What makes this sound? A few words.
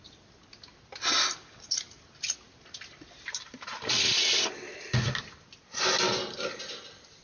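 frying pan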